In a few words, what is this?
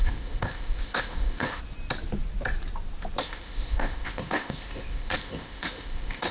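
chopping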